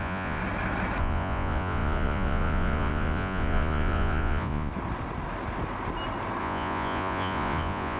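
Loud, steady engine drone and rumble from an airport cargo loader truck and the ground equipment around a cargo plane. The sound shifts abruptly about a second in and again about four and a half seconds in.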